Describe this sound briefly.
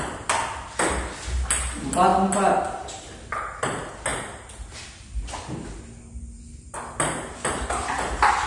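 Table tennis rallies in a doubles match: the ball clicking quickly back and forth off paddles and the table, in runs broken by short pauses between points.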